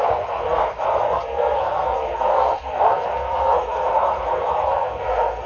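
A loud chorus of many อึ่งอ่าง (Asian narrow-mouthed frogs) calling at once, their voices merging into a dense, steady, pulsing drone. This is a breeding chorus after heavy rain.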